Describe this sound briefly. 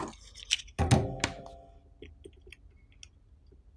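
Handling noise as a small circuit board is clamped into the metal clip of a helping-hands stand.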